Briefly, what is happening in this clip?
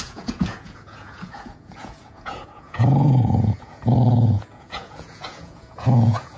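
Red cocker spaniel growling in short low bursts as he tugs at a stuffed toy chicken: play growls in a game of tug-of-war.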